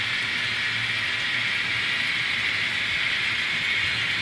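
Kato N scale model train running on the track: a steady whirr of wheels on rail and motor, with a low hum underneath.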